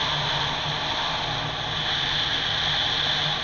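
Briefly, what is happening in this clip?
Kawasaki KLX140G dirt bike's small single-cylinder four-stroke engine running at road speed under heavy wind rush on the helmet camera.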